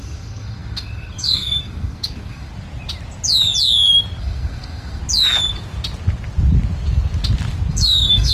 Soundscapes > Nature
birds and wind at lake erie shore, ohio, field recording
A brief recording of birds, wind, and lakeshore lappings on Lake Erie, at a muddy little access point near the Ohio/Michigan border, United States. Recorded with an iPhone on June 14, 2022.